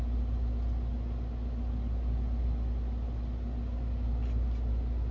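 Steady low background hum with a faint constant tone: room noise. Two faint, brief scratchy sounds come about four and a half seconds in.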